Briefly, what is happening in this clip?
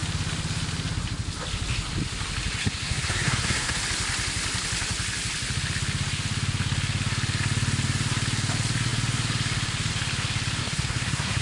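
Small motorbike engine running steadily at low speed, with an even hiss of tyres on the wet, flooded road.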